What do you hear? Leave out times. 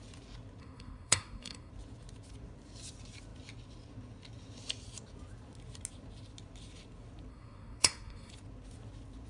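Stationery handled on a desk: a pen and a small plastic-covered mini planner, with soft paper and plastic rustling.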